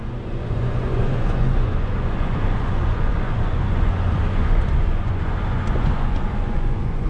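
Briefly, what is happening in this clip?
Ford Fusion 1.4 16V inline-four petrol engine pulling under acceleration.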